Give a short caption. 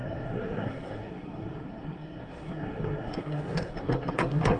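A steady low hum runs throughout, with scattered sharp clicks and knocks from handling.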